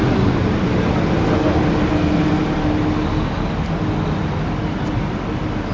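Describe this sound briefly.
Articulated city bus running close by, among steady road-traffic noise.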